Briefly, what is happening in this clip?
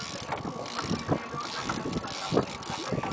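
Heavy-duty fishing reel being cranked under load, its gears and handle clicking steadily as a fish is reeled up on a deeply bent rod.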